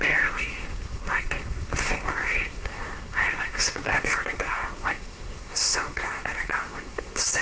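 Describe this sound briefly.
Only speech: a woman whispering steadily, with crisp hissing s-sounds.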